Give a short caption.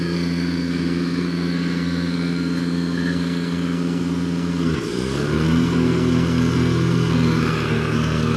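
Kubota G5200 diesel garden tractor engine running steadily while mowing.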